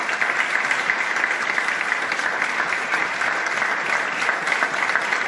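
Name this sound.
applause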